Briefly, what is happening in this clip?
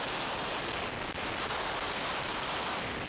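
Steady rushing noise of wind and road at speed on a microphone that is moving along with traffic, with no distinct engine note standing out.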